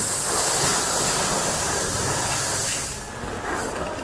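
B. Super rice seed pouring from a sack into a steel tub, a steady high hiss of falling grain that stops about three seconds in.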